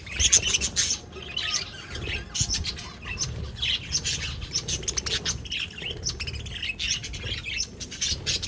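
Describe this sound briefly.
A flock of budgerigars chirping and chattering continuously, many birds at once.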